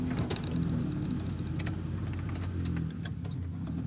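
Off-road vehicle's engine running steadily, heard from inside the cab, with scattered light clicks and knocks.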